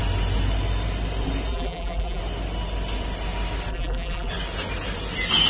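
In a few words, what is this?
diesel locomotive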